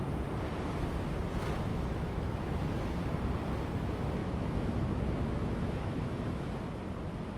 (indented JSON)
{
  "title": "台26線, Manzhou Township, Pingtung County - the sea washes the shore",
  "date": "2018-04-23 11:36:00",
  "description": "On the coast, wind, Sound of the waves, the sea washes the shore\nZoom H2n MS+XY",
  "latitude": "22.19",
  "longitude": "120.89",
  "altitude": "5",
  "timezone": "Asia/Taipei"
}